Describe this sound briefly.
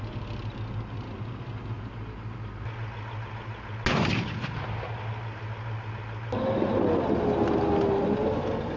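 Bradley fighting vehicle sounds.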